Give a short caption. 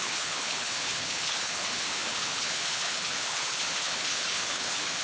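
Rushing water of small forest waterfalls and cascades, a steady hiss.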